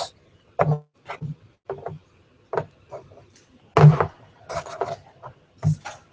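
3D-printed figures being picked up and set down on a tabletop: a series of short, irregular knocks and taps, the loudest about four seconds in.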